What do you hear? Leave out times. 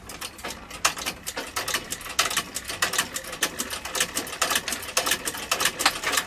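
Industrial shoe-repair sewing machine stitching a leather shoe. A few scattered clicks come first.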